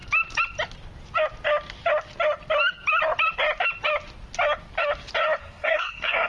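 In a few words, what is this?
beagle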